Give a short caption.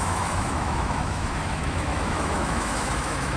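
Road traffic on wet pavement: car tyres hissing on the wet road.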